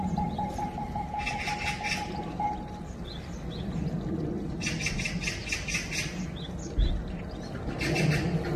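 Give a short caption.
Oriental magpie chattering.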